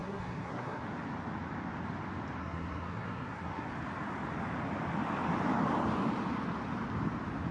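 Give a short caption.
Steady road traffic.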